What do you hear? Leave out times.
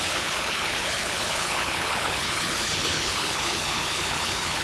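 Hot-water pressure washer's jet blasting asphalt: a loud, steady hiss and spatter of water on the pavement, with a steady machine hum underneath.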